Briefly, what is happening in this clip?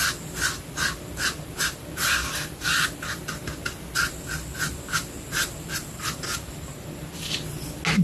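Paintbrush working a thick acrylic paint and baking soda paste onto a hollow plastic faux pumpkin.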